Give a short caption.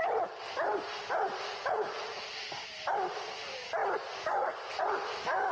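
Black and tan coonhound barking treed at the base of a tree.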